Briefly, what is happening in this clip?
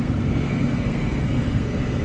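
Case IH Puma 240 CVX tractor's six-cylinder diesel engine running steadily, heard from inside the cab, a low drone with a faint higher whine over it.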